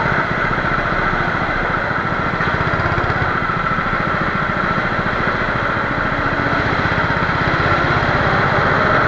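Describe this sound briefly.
Rental go-kart engine running right under the onboard camera, its pitch rising and falling with the throttle through the corners.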